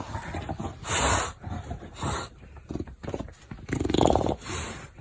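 A bulldog digging and burrowing into fleece blankets, heard as short noisy bursts of rustling and breath about once a second.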